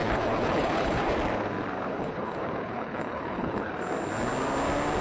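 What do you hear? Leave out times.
Electric motor and propeller of a 1.5 m Eagle Wing RC plane, heard through the plane's own audio/video link over a steady hiss.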